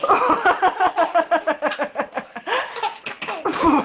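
A baby laughing hard, a hearty belly laugh in a long, rapid run of ha-ha pulses, about five a second.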